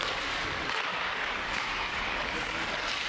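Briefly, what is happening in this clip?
Ice hockey play in a rink: a steady hiss of skate blades on the ice under indistinct voices, with a few faint clacks of sticks or puck.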